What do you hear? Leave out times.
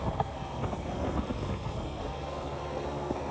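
Honda Click scooter being ridden through city traffic: its small engine running steadily under continuous road and traffic noise.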